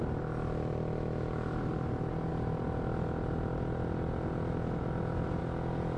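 Yamaha Y15ZR's freshly rebuilt single-cylinder four-stroke engine running under way, holding a steady note at a constant cruising speed.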